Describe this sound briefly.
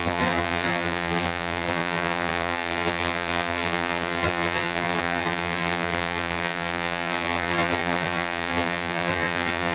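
Heavy rain and wind in storm-tossed pine trees, a steady hiss throughout.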